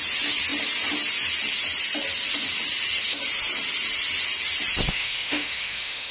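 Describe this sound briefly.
Sliced onions sizzling in hot oil in a wok, stirred with a metal spatula.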